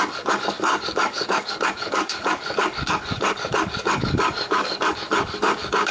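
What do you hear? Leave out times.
Beekeeper's bellows smoker pumped fast with its nozzle in a burning stump hollow.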